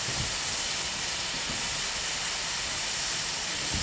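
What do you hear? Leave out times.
Steam hissing steadily and loudly from a GWR 'Large Prairie' 2-6-2T tank locomotive.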